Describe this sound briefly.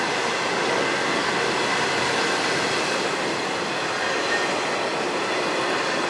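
Intermodal freight cars rolling past on steel rails: a steady wheel-on-rail rumble with a faint high wheel squeal.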